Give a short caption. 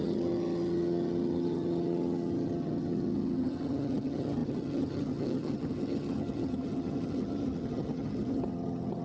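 125cc dirt bike engine under way.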